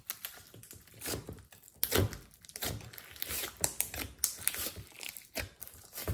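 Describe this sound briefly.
Hands squeezing, poking and stretching thick white slime mixed with coloured clay, giving dense sticky crackles and pops.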